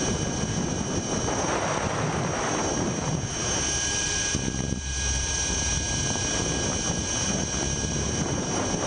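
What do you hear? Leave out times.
Align T-Rex 600 ESP electric RC helicopter in flight, picked up by a GoPro mounted on its frame: a steady high whine from the motor and drivetrain over the rotor noise.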